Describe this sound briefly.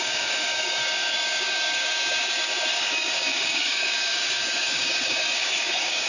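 Handheld craft heat tool blowing steadily, its fan and hot air making an even rushing noise with a faint steady whine, drying wet Color Burst and Mineral Burst watercolour on paper.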